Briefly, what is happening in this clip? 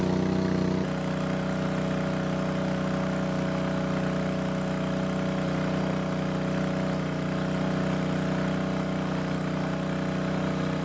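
Small engine-driven water pump running steadily, draining the water.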